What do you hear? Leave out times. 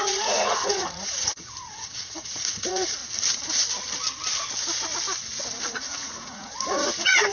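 Backyard chicken flock clucking and calling.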